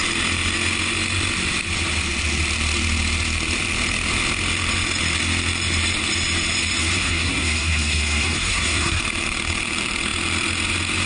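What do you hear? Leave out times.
Racing go-kart engine running at speed, heard from an onboard camera on the kart with wind rushing over the microphone; a steady, loud drone.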